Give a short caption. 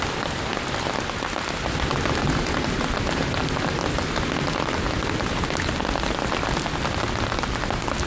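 Steady rain falling.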